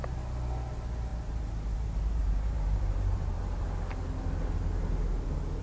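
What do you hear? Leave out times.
A domestic cat purring close to the microphone.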